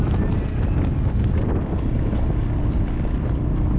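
Strong wind buffeting the microphone, a loud steady rumble, with a faint steady hum joining in about halfway through.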